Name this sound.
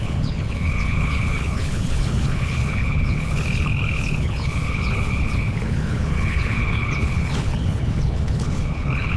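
frog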